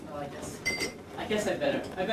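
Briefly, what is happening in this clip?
Low voices in a room.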